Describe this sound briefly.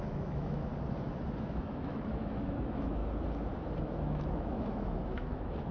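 Steady road traffic noise from the adjacent road, with faint, regular footsteps on the path.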